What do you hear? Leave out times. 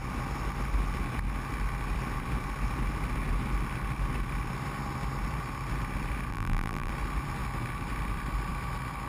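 Open-cockpit biplane in flight: a steady engine and propeller drone mixed with wind rushing over the aircraft.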